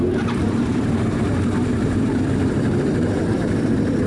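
Classic racing motorcycle engines running steadily at idle, a loud, even drone.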